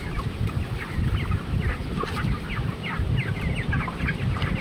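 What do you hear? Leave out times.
A large flock of 27-day-old broiler chickens calling continuously, a dense chatter of short peeps and clucks with a few louder single calls standing out.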